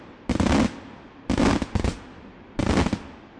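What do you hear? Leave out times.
Fireworks display.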